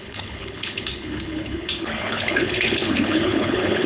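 Tap running into a bathroom sink while hands splash and rinse water on the face, with many small splashes over the steady flow.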